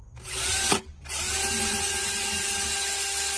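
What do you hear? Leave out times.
Cordless drill spinning a paint roller cover inside a plastic bucket.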